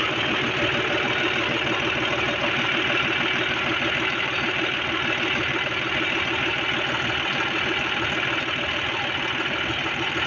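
John Deere 5050D tractor's three-cylinder diesel engine idling steadily, heard up close at the rear of the tractor.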